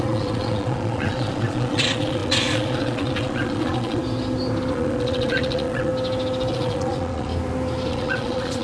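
Birds calling: scattered short chirps and rapid buzzy chattering trills, over a steady low hum. Two sharp knocks come about one and a half seconds in.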